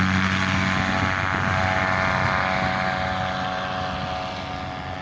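Vittorazi Moster 185 two-stroke paramotor engine and propeller running at full power on a takeoff climb, a steady droning tone that grows fainter as the paramotor flies away.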